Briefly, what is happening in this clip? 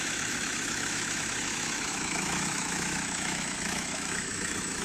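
Mahindra Yuvo 585 tractor's four-cylinder diesel engine running steadily under load in four-wheel drive and a medium gear, pulling a tine cultivator through hard, dry soil.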